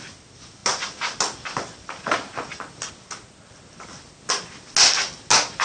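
Football tapped and juggled with bare feet: a string of light taps and slaps starts about half a second in, with the two loudest knocks about five and five and a half seconds in.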